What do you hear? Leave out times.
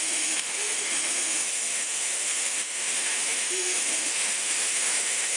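Hexbug Bobble Bots, small vibration-motor toy robots, buzzing and rattling as they jitter across a hard floor.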